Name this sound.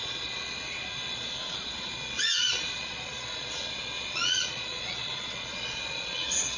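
animal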